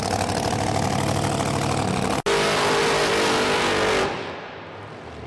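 Car engine running at raised revs, then after an abrupt break a louder, higher-pitched rev held for about two seconds, which drops away suddenly to a quieter low running.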